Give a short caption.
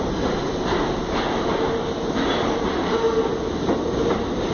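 New York City Subway train of R68 cars departing an underground station, running past and off into the tunnel. Its wheels click over the rail joints under a steady, loud rumble, with a pitched whine that comes and goes.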